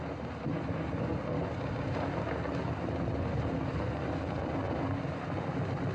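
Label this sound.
film soundtrack noise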